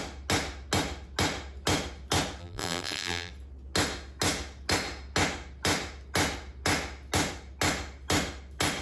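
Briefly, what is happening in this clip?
Blacksmith's hand hammer striking a red-hot steel tong rein on an anvil, easing its corners round.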